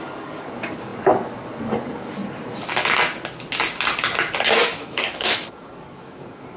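Foil lid being peeled off a plastic yogurt cup: a run of crinkling and tearing lasting about three seconds, loudest near the end. A single knock comes shortly before it.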